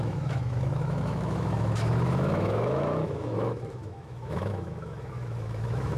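Off-road rock-crawler buggy's engine running under load and revving as it crawls over rocks, rising in pitch through the middle and dropping back about three and a half seconds in, with a couple of sharp knocks.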